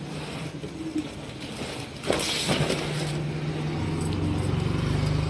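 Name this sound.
vehicle engine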